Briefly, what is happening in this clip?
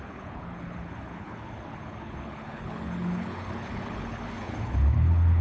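Street traffic.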